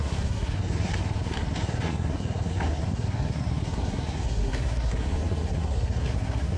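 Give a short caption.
Motorcycle engine running under way, a steady low rumble.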